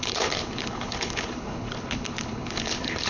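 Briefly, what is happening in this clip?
Foil wrapper of a Merlin Chrome trading-card pack being torn open and crinkled by hand.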